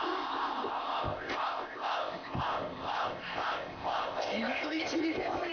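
A large crowd of rap-battle spectators screaming after a rhyme lands, then shouting together in rhythm about twice a second. Near the end a man's voice cuts in.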